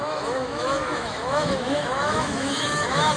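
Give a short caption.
Snocross race snowmobiles' two-stroke engines revving up and down again and again as several sleds run the track.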